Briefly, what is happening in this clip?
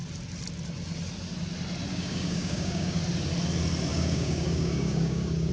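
A motor vehicle passing by.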